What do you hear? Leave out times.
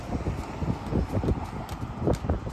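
Wind buffeting the microphone in uneven gusts, a heavy low rumble.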